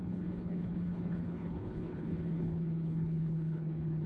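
Steady cabin noise inside a taxiing Boeing 737-900ER: the airliner's CFM56 engines at idle together with the cabin air system make an even hum, which drops slightly in pitch about two seconds in.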